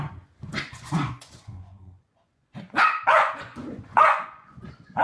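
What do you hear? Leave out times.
West Highland Terrier barking in play.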